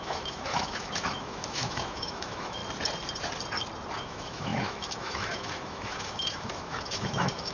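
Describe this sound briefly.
Two dogs play-fighting, scuffling and rolling in dry leaf litter with many short rustles and thuds, and now and then a brief whine or whimper.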